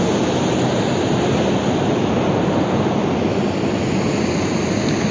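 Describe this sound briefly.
Mountain river rushing over a stony bed and shallow rapids, a steady hiss of water.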